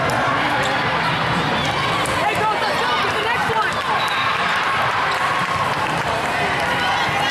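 Echoing din of an indoor volleyball tournament hall: many overlapping voices, with scattered sharp slaps of volleyballs being hit and bouncing on the courts.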